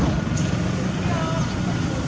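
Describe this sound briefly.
A steady low rumble of a running vehicle engine, with faint voices in the background.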